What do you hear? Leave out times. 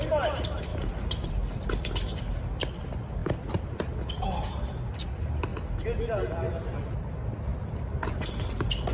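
Tennis balls struck by rackets and bouncing on a hard court during doubles rallies: short sharp pops at irregular intervals over a steady low rumble, with brief faint voices now and then.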